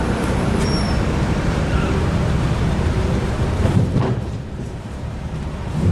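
Street traffic: a steady rumble of passing road vehicles that eases off about four seconds in.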